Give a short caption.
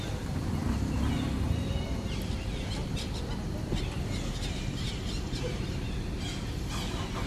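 Outdoor ambience.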